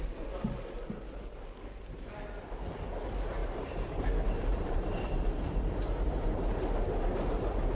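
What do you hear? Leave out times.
Subway train running.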